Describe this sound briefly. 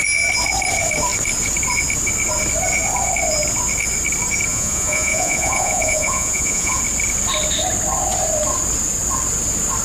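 Steady high-pitched drone of insects.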